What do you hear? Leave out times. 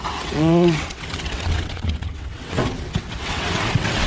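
Plastic bags and bubble wrap crinkling and rustling in bursts as gloved hands dig through a dumpster's trash, with a person's voice now and then.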